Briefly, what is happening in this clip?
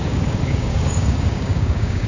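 Road traffic with a steady low rumble.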